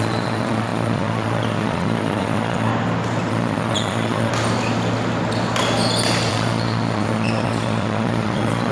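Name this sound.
badminton racket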